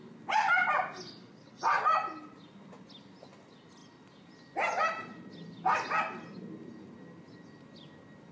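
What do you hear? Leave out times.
A dog yapping repeatedly.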